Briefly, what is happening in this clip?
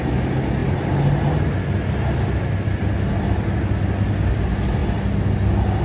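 Caterpillar 993K wheel loader's big diesel engine running under load.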